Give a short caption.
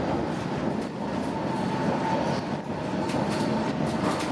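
London Underground train running, heard from inside the carriage.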